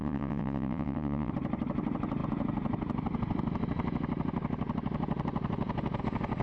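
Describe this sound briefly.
CH-47 Chinook tandem-rotor helicopter flying in close.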